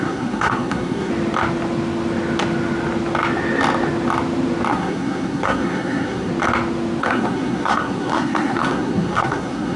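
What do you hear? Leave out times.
Computer mouse scroll wheel clicking in short, irregular runs as a page is scrolled, over a faint steady low hum.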